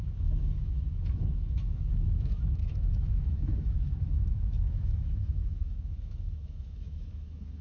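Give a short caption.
Low rumble inside a car's cabin as it rolls slowly over stone paving, dying away as the car pulls up and stops.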